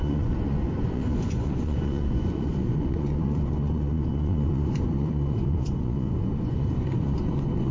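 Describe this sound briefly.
Jet airliner's cabin roar on the landing rollout, heard from a window seat over the wing: a loud, steady low rumble from the engines and wheels on the runway.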